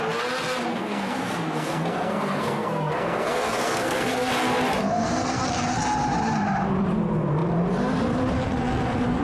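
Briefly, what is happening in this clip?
Two Nissan S13 drift cars drifting in tandem: engines revving up and down again and again, with tyres squealing and skidding.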